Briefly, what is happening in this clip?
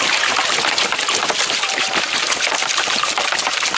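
Kayak paddle strokes: blades dipping and splashing, with water dripping and lapping against the hull in a dense crackle of small clicks.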